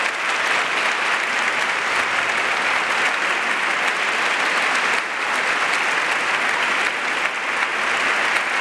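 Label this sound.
audience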